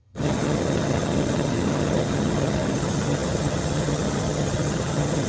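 Pink noise test signal recorded through a DJI Mic 2 transmitter's built-in microphone: a steady, even hiss that starts about half a second in. About halfway the top end changes slightly, where the recording made before the firmware update is spliced to the one made after it.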